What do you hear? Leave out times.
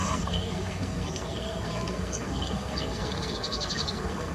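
Outdoor bird ambience.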